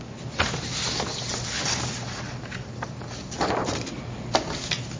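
Sheets of paper rustling and being shuffled on a desk, with a few light taps and knocks as pages are laid down.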